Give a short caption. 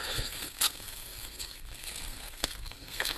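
Close-miked eating sounds: a person chewing and sucking meat off a spicy rabbit head, with wet smacking and irregular sharp crunches and clicks.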